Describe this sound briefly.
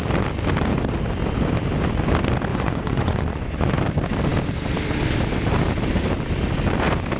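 Wind buffeting the microphone of a camera on a moving BMW F 850 GS motorcycle, with the bike's road and engine noise underneath: a loud, steady, low rumble.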